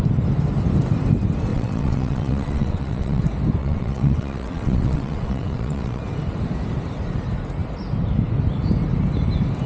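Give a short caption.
Airflow buffeting the camera's microphone during tandem paraglider flight: a steady low rumble that swells and eases.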